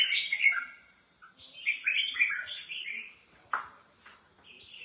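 Red-whiskered bulbul singing: two bursts of quick chirped and warbled notes, a few faint notes after them, and a single knock about three and a half seconds in.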